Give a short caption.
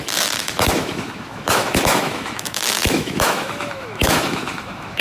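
Fireworks going off in quick succession.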